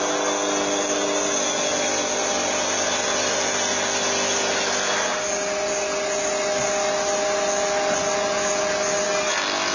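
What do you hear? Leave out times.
MBJ99 marble and granite edge polishing machine running, its motor-driven polishing wheel grinding along the edge of a black granite slab. The sound is a loud, steady machine whine whose pitch shifts a few times.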